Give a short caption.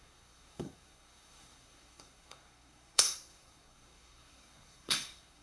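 Tegu magnetic wooden building blocks clacking together as they are set in place. There are a few separate sharp clacks.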